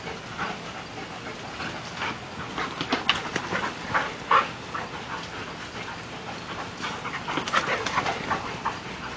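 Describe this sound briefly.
Dogs panting, with scattered short scuffling sounds as they play.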